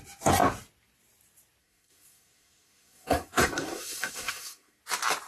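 Handling knocks and clatter: a pneumatic brad nailer being moved and set down on a wooden workbench, then a plastic blister pack of staples being picked up. The knocks come in two clusters, at the start and about three seconds in, with a few lighter knocks near the end.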